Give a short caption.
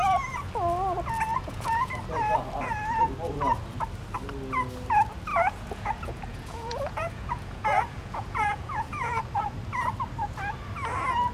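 Litter of newborn puppies squeaking and whimpering as they jostle at their mother's teats to nurse. The short high squeaks come thick and overlapping.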